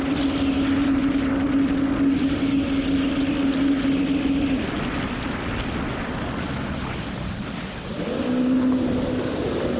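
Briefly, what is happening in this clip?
Yamaha VX110 WaveRunner's four-stroke engine running at a steady high speed, with wind on the microphone.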